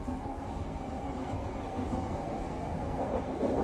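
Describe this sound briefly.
Commuter train running between stations, heard from inside the car: a steady running noise with a few sharp clicks and slight swells in loudness.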